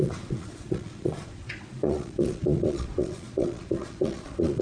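Dry-erase marker writing on a whiteboard: a run of short, faint strokes, sparse at first and quicker, about four a second, from about two seconds in.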